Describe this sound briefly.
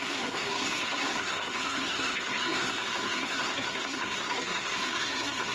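Electric drain-cleaning machine working its cable through a grease-clogged kitchen sink drain line, with water flowing.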